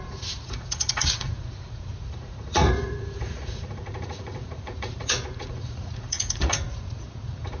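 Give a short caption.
Torque wrench ratcheting on a CV axle spindle nut being torqued to about 180 ft-lbs: scattered sharp metal clicks and short quick runs of ratchet clicks.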